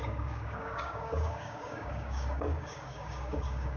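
Wooden rolling pin working puri dough on a flour-dusted wooden rolling board: light rubbing and a few knocks, the loudest about two and a half seconds in.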